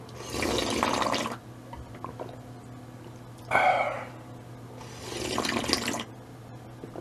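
A person slurping soup while eating: two long slurps of about a second each, near the start and about five and a half seconds in, with a short sharp sip between them about three and a half seconds in.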